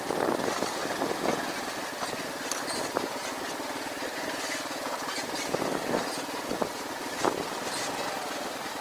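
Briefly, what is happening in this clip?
Motorcycle engine running steadily while riding a rough dirt track.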